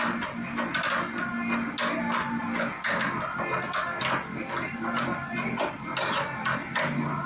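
Light metallic clicks and ticks, irregular at about two a second, of a metal hand tool turning the adjusting screw of a homemade vacuum relief valve, over a faint low hum.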